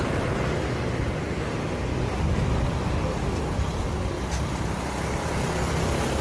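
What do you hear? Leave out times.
Road traffic going by: motor vehicle engines humming.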